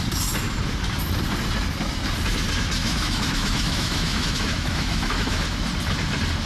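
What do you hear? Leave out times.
A diesel-hauled container freight train passing close by.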